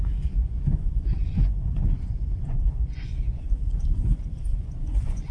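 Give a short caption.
Car driving on a rough road, heard from inside the cabin: a steady low rumble of tyres and engine.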